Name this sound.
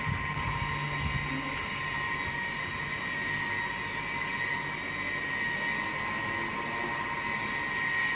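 machine hum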